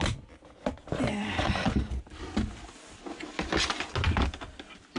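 Plastic vacuum cleaner housing being prised apart by hand: irregular clicks, knocks and creaks of the casing, with short scraping stretches.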